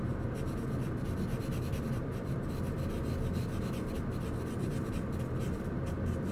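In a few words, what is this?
charcoal drawing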